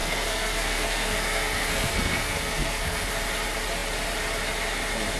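Rosenbauer fire truck's engine and pump running steadily while pumping foam out of a side delivery outlet, with the steady rush of the foam jet.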